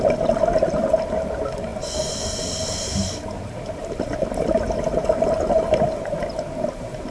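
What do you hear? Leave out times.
Scuba diver breathing through a regulator, heard underwater.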